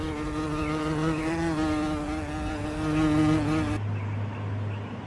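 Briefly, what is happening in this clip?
A flying insect buzzing close by.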